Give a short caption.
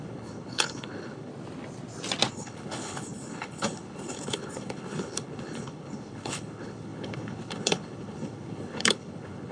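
Scattered small clicks and taps of plastic glazing packers being handled and pressed into a uPVC window frame's channel.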